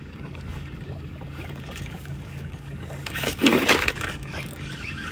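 Boat motor idling with a steady low hum. About two-thirds of the way through, a loud rushing noise lasts about half a second.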